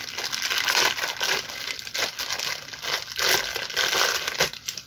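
Clear plastic bag crinkling as it is handled and worked open by hand, with one sharp snap about a second in.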